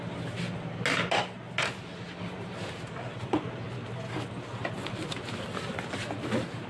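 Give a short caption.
Metal screwdriver knocking and clicking against the plastic hinge and housing parts of an Epson L210 printer's scanner unit.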